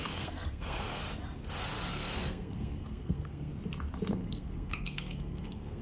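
Three short hissing rushes of air, each about half a second long, then a few light crunchy clicks of crispy fried green rice balls being chewed.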